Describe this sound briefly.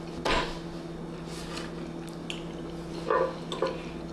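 Chopsticks and a wooden spoon clicking against ceramic bowls and small side dishes during a meal.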